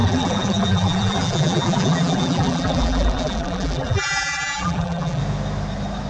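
Narrow-gauge diesel locomotive running close by with a steady engine drone, slowly fading. About four seconds in, it gives one short horn toot of about half a second.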